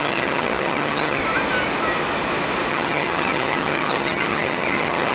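Steady rumble of a diesel locomotive drawing tank wagons, with small birds chirping in many short high calls throughout.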